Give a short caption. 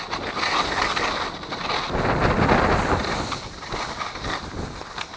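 Wind rushing over the microphone with skis sliding over crusty snow while towed by a traction kite.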